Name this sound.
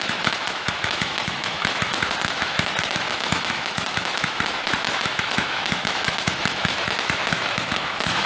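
fireworks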